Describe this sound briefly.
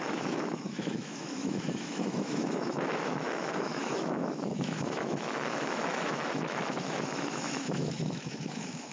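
Mountain bike riding fast down a dirt trail: steady wind rush on the microphone mixed with tyre noise on dirt and frequent rattling clicks and knocks from the bike over bumps.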